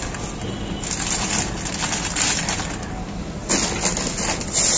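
Plastic bag crinkling and rustling as compost is shaken out of it into a plastic bucket of potting soil, in several spells of rustling with brief lulls between them.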